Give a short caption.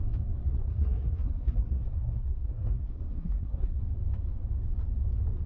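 Steady low rumble of a moving sleeper train, heard inside a first-class AC cabin, with light clicks and rattles scattered through it.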